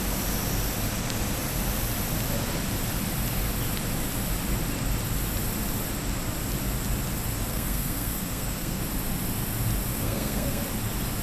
Faris Caves, Kanopolis, Kansas - Inside the Main Cave
Inside the center, main cave. A few small stones are tossed about. Some land in pools of water, some bounce off the inner walls. Air bubbles up through water early on. Birds, wind and cicadas can be faintly heard from outside. Stereo mics (Audiotalaia-Primo ECM 172), recorded via Olympus LS-10.
Geneseo, KS, USA, 3 September 2017